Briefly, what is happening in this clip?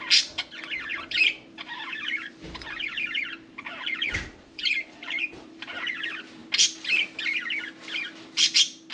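Budgerigars chattering and chirping without pause, a dense stream of short, quick chirps and squawks, over a steady low hum.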